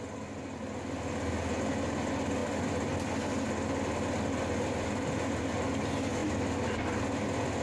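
Electric fan heater running with a steady whir of fan and blowing air, with one short knock about seven seconds in.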